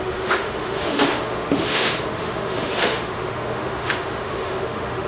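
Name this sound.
tool strokes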